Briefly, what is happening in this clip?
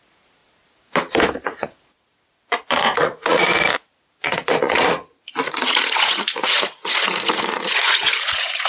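Rusty iron vise parts knocking as they are set into a plastic tub.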